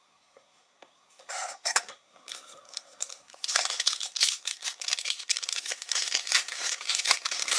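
Foil wrapper of a 2006-07 Fleer EX basketball card pack being torn open and handled: a couple of short rips about one and a half seconds in, then dense crinkling from about three and a half seconds in.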